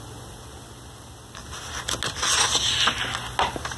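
A page of a picture book being turned by hand: a papery rustle with a couple of sharp clicks, starting about one and a half seconds in.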